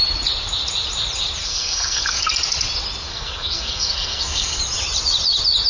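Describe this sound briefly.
Songbirds singing.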